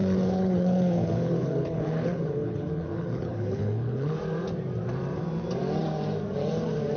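Several stock-car engines of up to 1800 cc racing together, revving up and easing off so that their pitches rise and fall across one another.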